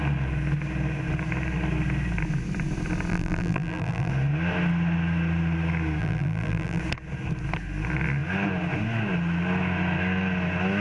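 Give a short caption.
Two-stroke Rotax 787 twin engine of a 1996 Sea-Doo GSX 800 personal watercraft running hard, heard from on board.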